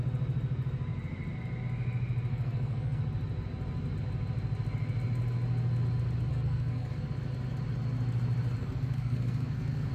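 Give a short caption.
Class 68 diesel locomotive's V16 engine running with a deep, steady drone as it hauls coaches past.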